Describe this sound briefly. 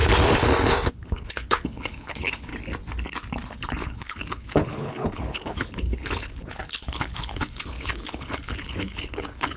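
Close-miked eating sounds.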